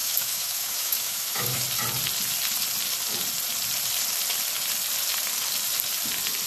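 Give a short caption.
Steaks sizzling steadily in a hot cast iron skillet.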